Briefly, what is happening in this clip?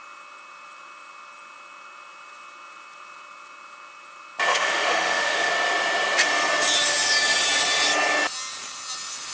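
DeWalt scroll saw cutting a thick black walnut board, its fine blade rasping steadily through the wood.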